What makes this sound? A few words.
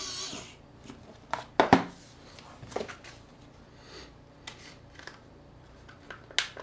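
electric screwdriver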